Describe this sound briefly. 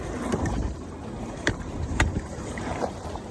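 Water splashing and lapping around a sailing kayak's hull as it moves through choppy river water, with wind buffeting the microphone and a few sharp clicks.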